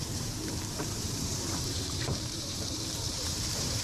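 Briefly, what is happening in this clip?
Vegetables sizzling on a hot flat-top griddle.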